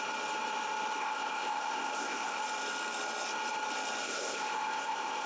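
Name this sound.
wood lathe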